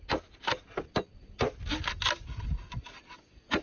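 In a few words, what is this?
chopping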